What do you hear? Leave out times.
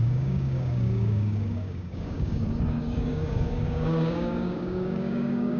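Open-wheel formula race car's engine revving up and down repeatedly as it accelerates and lifts between cones on an autocross course.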